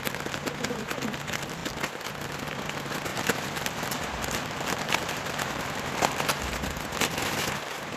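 Black plastic shipping bag crinkling and rustling with many irregular sharp crackles as it is cut open with scissors and pulled off a cardboard box.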